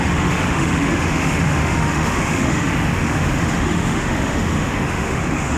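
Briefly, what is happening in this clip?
Steady city street traffic noise: a continuous hum of cars on the road running beside the promenade, with no single vehicle standing out.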